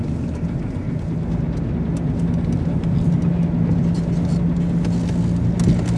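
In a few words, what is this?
car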